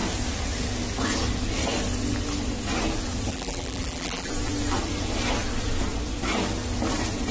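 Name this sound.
stirring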